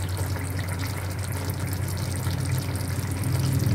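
Chicken ghee roast gravy gently sizzling and bubbling in a steel pan as curry leaves are dropped in, with a steady low hum underneath.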